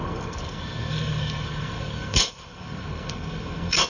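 Two sharp hammer blows on the glowing stainless-steel tube on the steel anvil, about a second and a half apart, over a low steady hum. One blow catches the anvil itself, leaving a nick.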